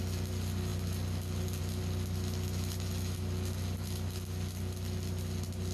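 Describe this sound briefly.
Stick (shielded metal arc) welding: the electrode arc hisses and crackles steadily, with a low hum underneath, dipping briefly a few times.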